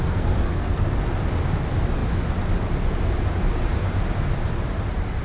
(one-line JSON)
{"title": "Sec., Beiyi Rd., Xindian Dist., New Taipei City - traffic sound", "date": "2015-07-25 17:55:00", "description": "The above is an elevated rapid road, traffic sound", "latitude": "24.96", "longitude": "121.54", "altitude": "27", "timezone": "Asia/Taipei"}